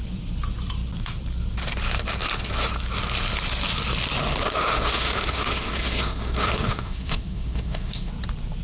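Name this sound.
snack packaging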